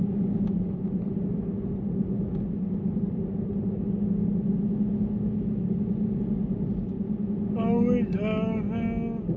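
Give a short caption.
Steady road noise inside a moving car's cabin: tyres rolling on asphalt with a constant low hum.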